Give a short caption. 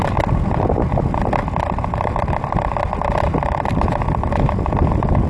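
Bicycle riding along a paved path, heard from a camera on the handlebars: a steady low rumble of tyres and wind on the microphone, with a fast, continuous ticking rattle over it.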